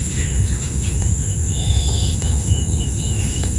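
Outdoor ambience: a steady low rumble of wind on the microphone, a steady high insect drone, and a bird giving a few short chirps about halfway through. A brief hiss comes near the end.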